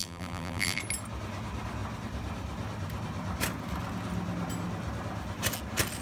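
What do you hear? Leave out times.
Scattered short metallic clicks and clinks of hand tools and engine parts being handled on a motorcycle engine.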